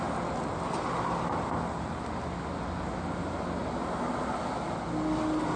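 Steady low background hum and rumble, with a faint click about one and a half seconds in.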